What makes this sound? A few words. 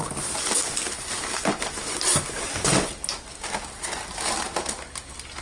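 packaging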